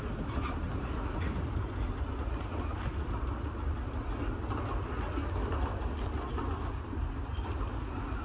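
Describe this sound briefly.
A train rolling past with a steady rumble and faint clicking from the wheels.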